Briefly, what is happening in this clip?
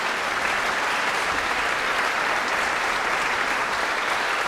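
Audience applauding steadily, a continuous even clatter of many hands.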